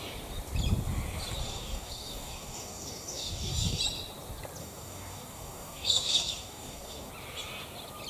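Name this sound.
bird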